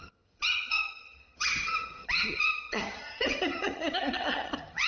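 A person's voice imitating a small dog: several short, high yelps about a second apart, each falling in pitch, then a quicker run of lower, wavering cries.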